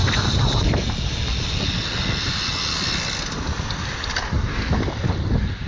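Wind rushing over the microphone of a camera riding on a moving road bike: a steady low rumble under a hiss, the high part of the hiss fading about halfway through.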